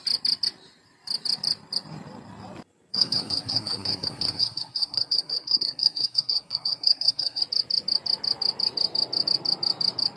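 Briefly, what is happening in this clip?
A cricket chirping steadily.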